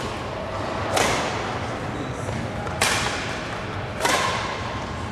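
Badminton rackets striking a shuttlecock during a rally: four sharp hits, the first faint, with a second or more between them, each ringing on in the reverberant gym hall.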